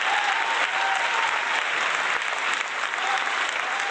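A group of people applauding with steady, dense clapping, with a faint call or two above it.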